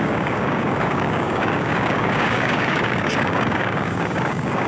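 Motorcycle riding along at a steady speed: engine and road noise mixed with wind buffeting the microphone in a continuous rush.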